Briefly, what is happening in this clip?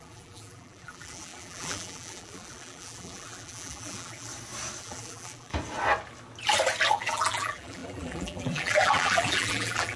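Rice being rinsed in a stainless steel mesh sieve in a bowl of water in a kitchen sink: water sloshing and splashing.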